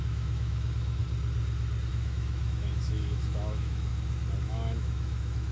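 Ford Crown Victoria Police Interceptor's V8, fitted with headers and a cold air intake, idling steadily with an even low rumble.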